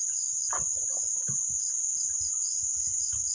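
Steady, high-pitched chorus of insects, with a softer pulsing call just beneath it, over faint low knocks and rumbles.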